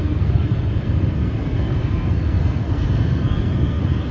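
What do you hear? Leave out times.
Steady low rumble of city traffic, mostly motorbikes and cars on wet streets, with a few faint short high tones here and there.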